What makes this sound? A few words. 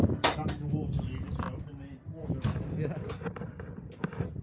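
voices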